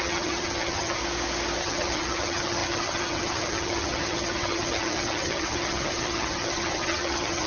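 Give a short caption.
Backyard pool's rock waterfall spilling into the pool: a steady, even rush of falling water, with a faint steady hum underneath.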